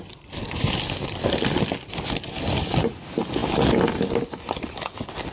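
Crumpled brown paper crinkling and rustling as it is handled and rummaged through, in irregular scratchy bursts, loudest about four seconds in.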